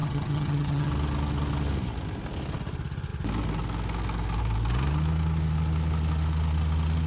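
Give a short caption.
Diesel engine of a compact construction machine running steadily.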